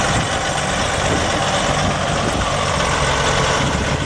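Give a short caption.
A 2006 International TranStar 8600 semi tractor with a Caterpillar C13 Acert 12.5-litre inline-six turbo diesel, running as the truck pulls forward and turns.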